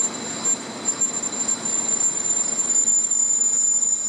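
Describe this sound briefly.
Monarch metal lathe running while a Woodruff key cutter, used as a turning tool, cuts a bevel on the back side of a turbo exhaust housing.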